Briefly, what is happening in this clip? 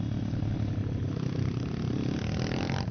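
Small single-cylinder pit bike engine running hard close to the microphone, its pitch rising and falling again and again as the rider opens the throttle and eases off through the corners.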